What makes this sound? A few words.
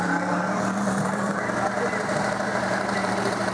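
race car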